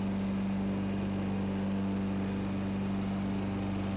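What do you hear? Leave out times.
A John Deere 14SE walk-behind rotary lawn mower's engine running steadily at mowing speed while cutting grass.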